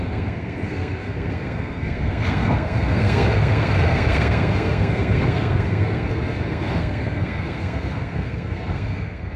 Nolenai, Lithuania, fence in the wind
half abandoned warehouse. metallic fence around it. windy day and contact microphones
Utenos apskritis, Lietuva